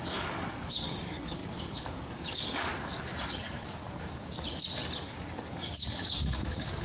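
Small birds chirping: short, high calls about once a second over a low steady outdoor hum, with a few low thuds near the end.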